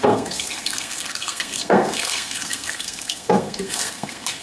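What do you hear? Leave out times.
Silicone spatula stirring diced raw chicken in an oily spice marinade in a glass bowl.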